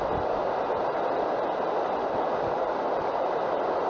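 Steady rushing of a fast-flowing river over stones, mixed with wind.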